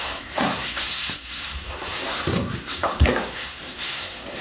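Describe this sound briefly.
Scrubbing a wall by hand.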